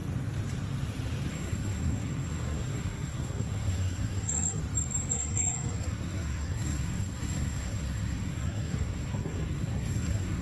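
Engines of a column of motorcycles riding slowly past one after another, blending into a steady low rumble.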